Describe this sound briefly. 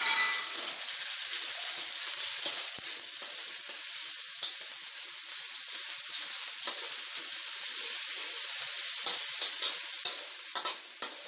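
Minced pork and chopped garlic sizzling in hot oil in a wok, with a metal spatula scraping and tapping against the pan as it is stir-fried.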